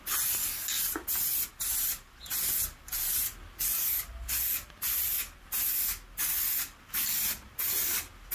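Aerosol spray-paint can hissing in short bursts as paint is sprayed on: a longer first burst, then short ones at about two a second.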